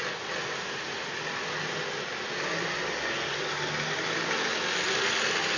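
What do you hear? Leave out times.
A motor vehicle passing.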